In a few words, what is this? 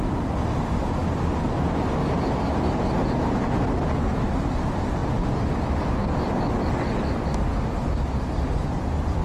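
machinery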